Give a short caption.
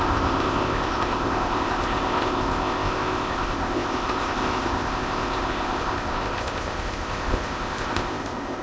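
Steady riding noise from an e-bike rolling on pavement: wind buffeting the handlebar-mounted camera's microphone, with tyre hum and a faint steady whine.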